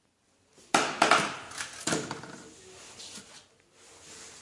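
Handling noise: a quick run of knocks and clatter about a second in and again around two seconds, fading into rustling.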